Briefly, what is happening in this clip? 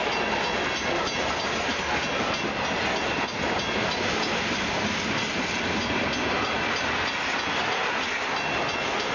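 Covered hopper cars of a freight train rolling past at steady speed: a continuous rumbling rush of wheels on rail with a stream of clicks and clacks as the wheels cross the joints.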